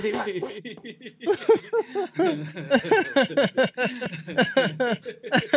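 Two men laughing on purpose in rhythmic ha-ha pulses, with a short lull about half a second in. This is a laughter-yoga 'gear shift' exercise, shifting down from third to second gear, so the laughter is easing in intensity.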